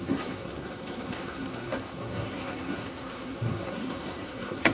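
Grated bottle gourd cooking in milk, simmering and bubbling in a non-stick pan as a spatula stirs it through, with one sharp tap near the end.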